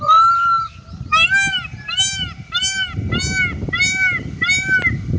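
Indian peafowl (peacock) calling: one long call, then a quick run of seven rising-and-falling calls, about three every two seconds.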